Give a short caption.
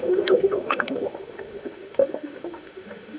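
Scuba exhaust bubbles gurgling, heard underwater through a waterproof camera housing.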